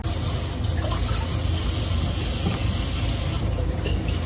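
Kitchen tap running into a stainless steel sink while an eggplant is rinsed under the stream, a steady rush of water that starts abruptly just after the start.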